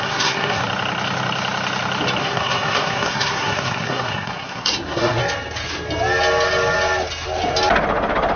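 Small toy motor whirring steadily, then a battery toy steam locomotive sounds its whistle, a chord of horn-like tones lasting about two and a half seconds. A steady hiss follows.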